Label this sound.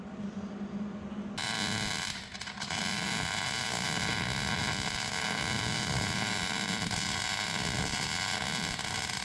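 welder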